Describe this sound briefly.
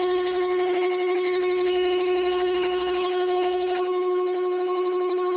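Table-mounted router motor starting up.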